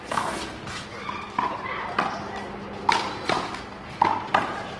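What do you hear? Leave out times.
Small rubber ball being hit by hand against a concrete wall and bouncing on a concrete court during a rally: a string of sharp smacks at irregular intervals.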